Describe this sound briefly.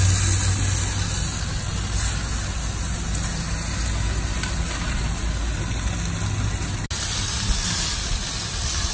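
Marinated ribeye steaks sizzling on a grill grate, a steady hiss over a low rumble.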